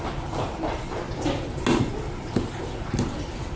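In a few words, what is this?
fork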